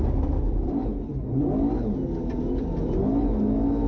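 Ford Escort RS 2000 rally car's engine heard from inside the car at full stage pace. The revs dip briefly about a second in, then climb again and hold high.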